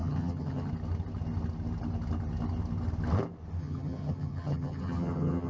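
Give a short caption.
1963 Chrysler New Yorker's 413 V8 running through its exhaust.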